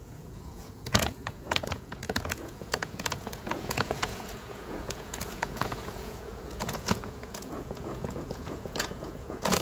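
Honeybees buzzing steadily over an opened hive while the thin plastic foil cover is peeled back off the frames, crinkling and crackling, with scattered clicks from the hive tool. A sharper click comes about a second in and another near the end.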